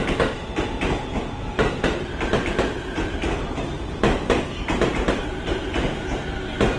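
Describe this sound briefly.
E231 series electric multiple unit, its wheels freshly reprofiled, running past the platform.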